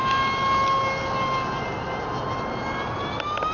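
Propeller and electric motor whine of a Cyclone F5D pylon racer on a Neu 1115 brushless motor with a 5.2x5.2 prop, a high steady tone with overtones. Its pitch holds low as the plane flies away after a pass, then climbs over the last second as it turns back toward the listener. Two sharp clicks come just before the rise.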